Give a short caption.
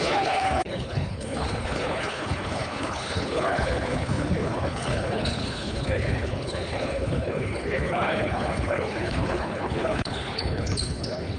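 Basketball game sound in a large gymnasium: players and spectators calling out over one another, with a basketball bouncing on the hardwood floor in sharp knocks, all echoing in the hall.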